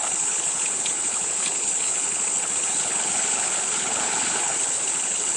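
Steady, high-pitched chorus of insects, with a faint rushing swell near the middle and a few soft clicks early on.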